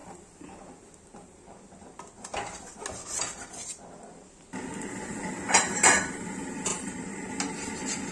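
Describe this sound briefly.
Cooking on a tawa griddle.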